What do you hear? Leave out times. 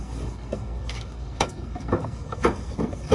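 Irregular clicks and knocks, a dozen or so, from jumper cables being handled and clamped between two vehicles, over a steady low rumble.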